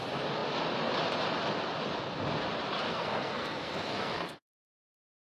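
Rockfall crashing down a cliff face: a continuous rushing din that cuts off suddenly about four and a half seconds in.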